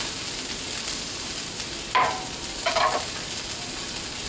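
Steady sizzle of chopped onion, garlic and chili peppers frying on a flat-top griddle. A sharp knock about two seconds in, and a couple of lighter knocks a second later, as the kitchen knife is set down on the wooden cutting board.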